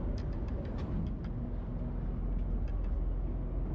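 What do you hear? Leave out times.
Fishing boat's engine droning steadily under the rush of water along the hull, with scattered light clicks throughout.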